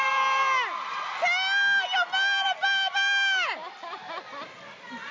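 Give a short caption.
A group of girls screaming and cheering.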